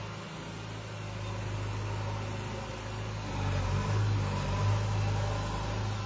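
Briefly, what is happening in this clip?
Diesel engine of a JCB backhoe loader running steadily while it digs, the engine note swelling and easing several times as it works.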